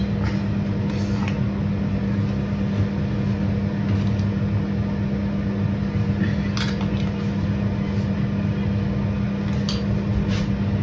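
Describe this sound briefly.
Steady mechanical hum from a running fan-type appliance, with a few faint clicks and scrapes of a metal spoon against a plastic tub as mayonnaise is spooned out.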